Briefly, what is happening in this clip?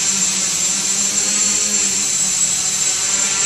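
Hexacopter hovering, its six electric motors and propellers giving a steady buzzing hum whose pitch shifts slightly as it adjusts.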